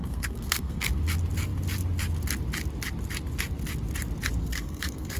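Pepper being ground from a hand pepper mill: a steady run of short, crunchy grinding strokes, about four a second.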